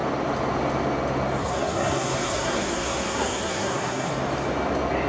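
Class 67 diesel-electric locomotive with its EMD two-stroke V12 engine running steadily, a loud continuous rumble with a low hum. A high hiss joins for a couple of seconds in the middle.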